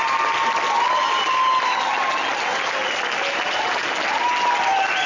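Audience applauding steadily, with a few drawn-out whoops and cheers over the clapping.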